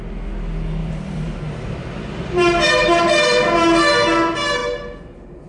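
A vehicle horn honks for about two and a half seconds, its pitch stepping between a few tones. Under it, vehicle noise swells and then fades away.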